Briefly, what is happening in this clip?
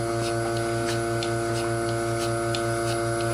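Surge bucket milker running while milking a cow: a steady machine hum from the vacuum pump, with faint, evenly spaced clicks of the pulsator.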